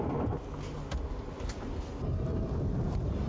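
Knocks and rattles around a wheelchair minivan's fold-out ramp. About three and a half seconds in, the Toyota Sienna minivan's engine starts a steady low hum as the van moves off.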